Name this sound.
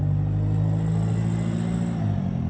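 bus engine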